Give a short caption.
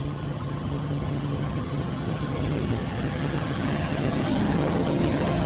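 A motor vehicle's engine running close by.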